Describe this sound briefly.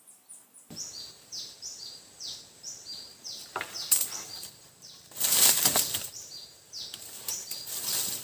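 Rough-sawn wooden planks being handled and shifted in leaf litter: rustling and brief knocks and scrapes, a handful of them loud.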